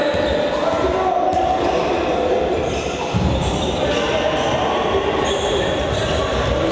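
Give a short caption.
Indoor handball play: the ball bouncing on the wooden court floor, with players' and spectators' voices echoing around the sports hall.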